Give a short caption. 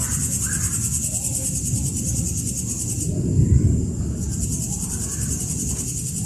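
Crickets trilling in a steady, high-pitched night chorus over a low rumble.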